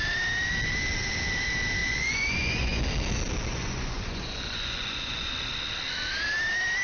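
The brushless motor and gear drivetrain of a Traxxas E-Revo 1/10 electric RC truck (Hobbywing 2200kv sensored motor) whine under throttle, heard from an onboard camera. The whine rises in pitch over the first three seconds, fades, then rises again near the end, over a steady low rumble of the tyres and chassis on asphalt.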